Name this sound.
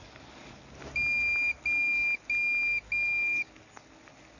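robotic lawn mower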